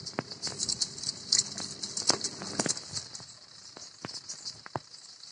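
Soap suds in a top-loading washing machine's tub crackling and popping softly: a faint fizz with scattered small clicks.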